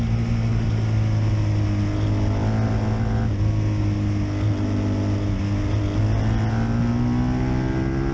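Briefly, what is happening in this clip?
Britten V1000's V-twin racing engine running hard on track. Its pitch climbs through the revs and drops sharply at gear changes or off the throttle several times, heard from a camera mounted low by the front wheel.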